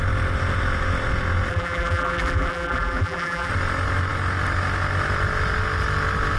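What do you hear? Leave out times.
Racing kart engine running hard, its pitch rising and falling as the kart speeds up and slows through corners, with a steady hiss over it, heard from a helmet-mounted camera.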